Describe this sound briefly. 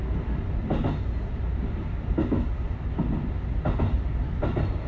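JR West 221 series electric train running at steady speed, heard from inside the carriage: a continuous low rumble.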